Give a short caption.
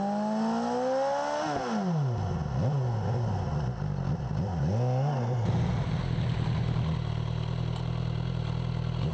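Suzuki GSX-R sportbike's inline-four engine revved hard again and again during a burnout.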